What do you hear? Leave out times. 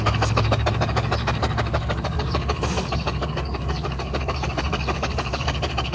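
A dog panting rapidly and steadily, with a low steady hum underneath.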